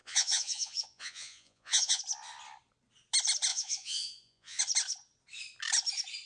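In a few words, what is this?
parrot chick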